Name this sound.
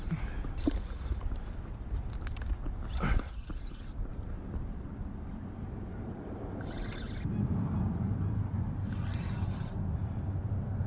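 rumble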